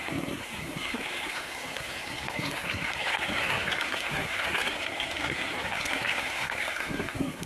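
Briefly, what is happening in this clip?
Mountain bike riding along a gravel forest track: tyre noise on the gravel.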